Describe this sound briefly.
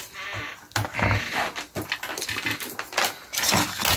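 Handling noise of a bare nichrome heating-element wire from a hair dryer and a multimeter's test leads: light metallic clicks, taps and rustling.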